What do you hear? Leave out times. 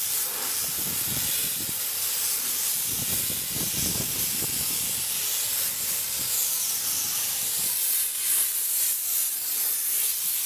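Steam car-wash wand jetting steam in a steady, loud hiss.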